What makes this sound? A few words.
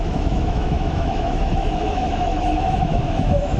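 train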